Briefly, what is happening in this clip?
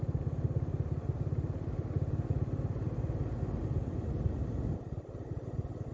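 Motorcycle engine running steadily while riding.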